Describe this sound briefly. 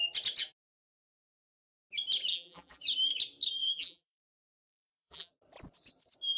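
Male brown-chested jungle flycatcher (sikatan rimba dada coklat) singing.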